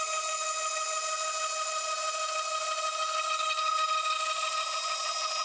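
Stepper motors driving a CNC router table's axis, a steady whine made of several fixed pitches that stays level throughout.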